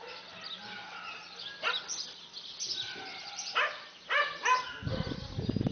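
A dog barks four short, sharp times, the last two close together and the loudest, while small birds chirp throughout. A low rumbling noise comes in near the end.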